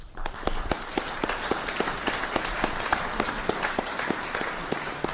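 Audience applauding: many hands clapping in a dense, steady patter that starts abruptly.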